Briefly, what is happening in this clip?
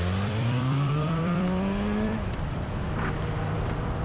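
A motor vehicle engine running close by.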